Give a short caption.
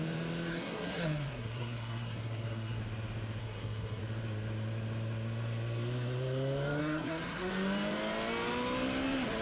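Yamaha R6 inline-four sport-bike engine under way, heard from on board.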